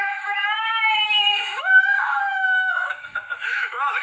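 A child's long, high-pitched held scream that jumps higher about two seconds in and breaks off near the three-second mark, followed by quieter voices.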